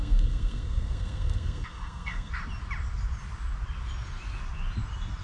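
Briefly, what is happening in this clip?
Wind rumbling and buffeting on the microphone outdoors.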